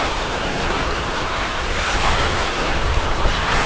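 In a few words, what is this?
ocean waves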